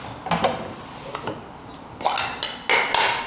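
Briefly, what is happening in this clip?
Glass teacups clinking and being set down on cork coasters on a wooden table.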